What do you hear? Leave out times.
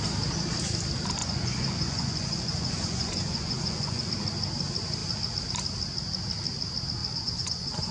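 Steady high-pitched insect drone with a fast pulse, typical of forest cicadas, over a low rumble.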